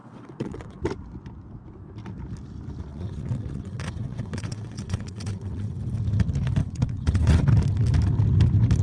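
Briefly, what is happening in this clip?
Street noise.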